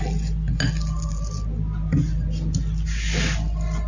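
Spatula working a filling onto burger buns on a baking tray: two sharp taps against the tray and a soft scraping swish near the end, over a low steady hum.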